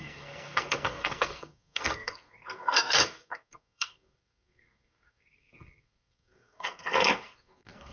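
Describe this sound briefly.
Light metal clicks and one sharp metallic knock as a steel leaf-spring blade is set and clamped in a bench vise.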